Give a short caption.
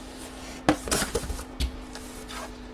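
Cardboard boxes being handled on a table: scattered rubbing and knocks.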